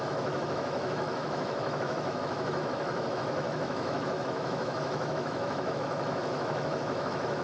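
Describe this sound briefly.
Steady mechanical drone of a running motor or machine, unchanging throughout.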